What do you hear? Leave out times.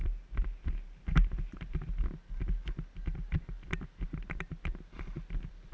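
A horse's hooves thudding on grass turf in a quick, continuous run of dull beats, heard close up through a camera on the rider's helmet.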